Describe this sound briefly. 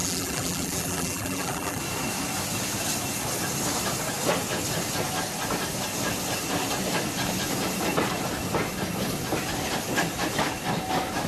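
Train running, heard from an open coach window behind ex-GWR 0-6-0 pannier tank No. 5764: a steady rushing hiss with the wheels clicking over rail joints and pointwork.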